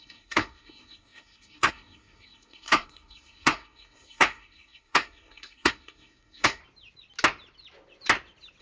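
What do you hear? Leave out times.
Repeated blows of a hand tool chopping into a block of wood.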